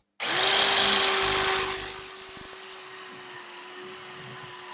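Cordless drill in non-hammer mode starting about half a second in and grinding its bit through a ceramic wall tile: loud and rough for about two and a half seconds, then quieter and steadier as the bit breaks through the tile, the motor still running.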